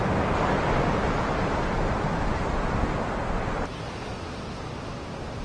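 Steady rushing of wind and Atlantic surf, dropping suddenly to a quieter hiss about three and a half seconds in.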